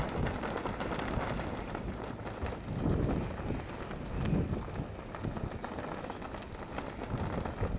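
Wind blowing across a small phone microphone: a steady, rough rushing with stronger gusts about two and a half and about four and a half seconds in.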